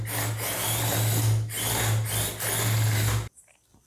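The small DC gear motors of an Arduino robot car running under phone Bluetooth control, a steady humming whir that dips briefly a few times. The whir cuts off suddenly about three and a half seconds in, leaving only a few faint clicks of the plastic car being handled.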